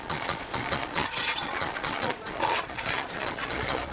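Cab of a 15-inch-gauge steam locomotive: a steady hiss with frequent irregular metallic clanks and clicks from the footplate as the crew work the controls and fire irons.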